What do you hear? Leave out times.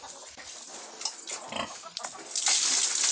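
Pigs grunting in their pen.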